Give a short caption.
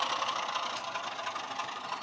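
Model class 33 diesel's sound decoder playing its recorded Sulzer engine sound through a small onboard speaker, mixed with the rattle of model wagon wheels on the track.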